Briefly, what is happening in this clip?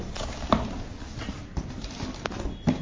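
Cardboard packaging being handled: a printed box slid out of a corrugated shipping carton, with rustling and scraping and a few knocks.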